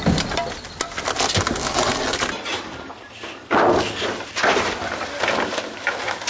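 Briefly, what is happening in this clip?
Garbage being thrown off a truck onto a pile: clattering knocks and bangs of hard debris.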